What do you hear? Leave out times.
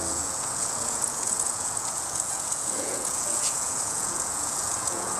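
Burgers and steaks sizzling on the grate of a Weber charcoal kettle grill over hot coals: a steady hiss with an occasional faint click.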